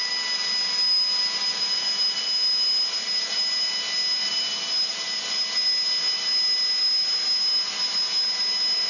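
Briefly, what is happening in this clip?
AiResearch Garrett GTP70-9 turboshaft engine running at a steady speed: a high turbine whine with several level tones over a loud rushing hiss, with no change in pitch.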